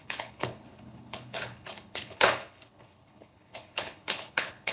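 Tarot deck shuffled by hand: quick, irregular clicks and slaps of cards, about three a second, with a louder slap about two and a half seconds in and a brief pause after it.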